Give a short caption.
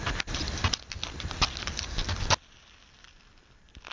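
Masking tape being peeled off a spray-painted pane, crackling and tearing with many small clicks.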